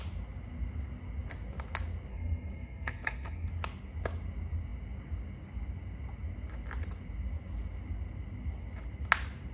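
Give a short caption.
Irregular sharp clicks and snips, about a dozen, as a shikra tears at a pigeon carcass with its beak.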